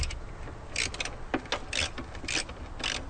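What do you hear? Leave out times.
Ratcheting screwdriver clicking as screws are driven through a subwoofer's mounting ring into its carpeted enclosure.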